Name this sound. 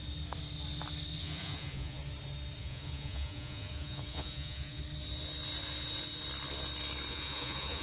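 RC helicopter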